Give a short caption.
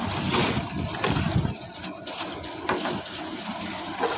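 Wet concrete sloshing and sliding as metal head pans of it are tipped onto the slab, with knocks and scrapes of the pans.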